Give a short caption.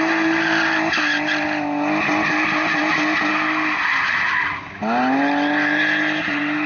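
BMW E36 325's straight-six engine held at high revs while drifting.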